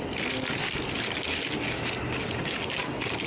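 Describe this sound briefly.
Takeout packaging being handled.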